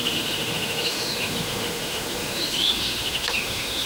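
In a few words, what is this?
songbird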